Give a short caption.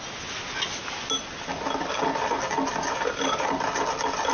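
Wire whisk stirring dry sugar in a small glass bowl.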